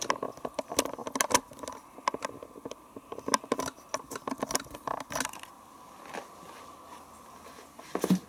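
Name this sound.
washing machine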